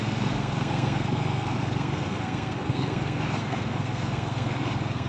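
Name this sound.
truck engine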